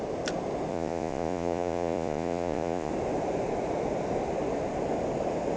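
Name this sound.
dam spillway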